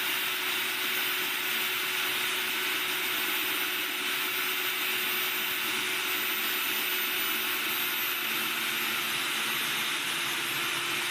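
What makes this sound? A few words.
core drill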